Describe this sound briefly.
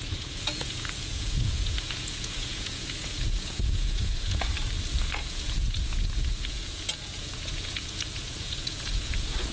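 Cornmeal-battered rattlesnake deep-frying in hot oil in a cast-iron skillet: a steady sizzle with scattered small pops from the oil, under occasional low rumbles.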